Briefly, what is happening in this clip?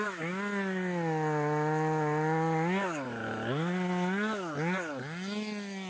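Two-stroke chainsaw running at full throttle while cutting tree limbs, its pitch sagging under load during the cuts.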